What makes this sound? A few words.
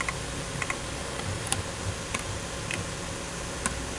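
computer mouse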